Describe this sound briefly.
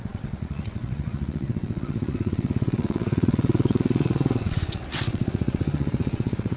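Royal Enfield Classic single-cylinder engine running through a Red Rooster aftermarket exhaust, with a rapid even beat.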